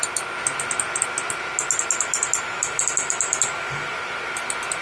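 Buttons of a Redragon Mirage M690 wireless gaming mouse being clicked repeatedly: quick, clicky presses several times a second in runs, densest in the middle, with a short pause about four seconds in.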